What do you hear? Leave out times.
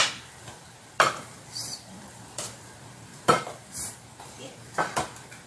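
A metal spoon scooping thick rice porridge from a metal pot onto a plate, clinking and scraping against the pot and the plate.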